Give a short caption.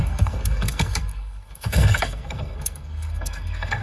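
Hands working on a car stereo's wiring: scattered clicks and knocks of plastic connectors and cables.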